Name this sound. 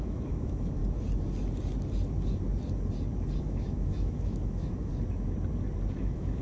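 boat motor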